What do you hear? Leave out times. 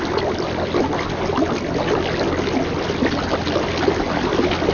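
Water rushing and splashing along a kayak's hull as it runs at full speed under a Watersnake electric trolling motor.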